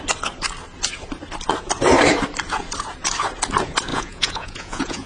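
Close eating sounds: wet chewing and mouth clicks from slurping and chewing wide buckwheat noodle sheets, with one louder slurp about two seconds in.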